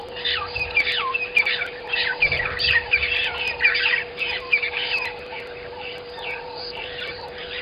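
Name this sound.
birds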